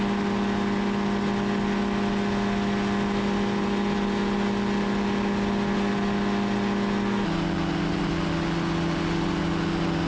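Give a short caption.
Powered parachute's engine and pusher propeller running loud and steady.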